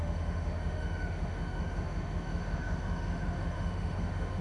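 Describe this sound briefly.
EMD GP40-2 diesel locomotive passing close at low speed, its engine running with a loud, deep rumble.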